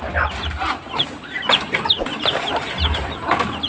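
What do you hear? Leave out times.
Chickens clucking and chicks peeping in many short high chirps.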